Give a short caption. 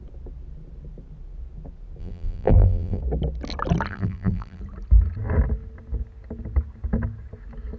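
Muffled underwater sound picked up through an action camera's waterproof housing: water sloshing and moving around the case.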